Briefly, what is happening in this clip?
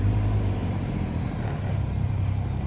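Engine running with a steady low hum.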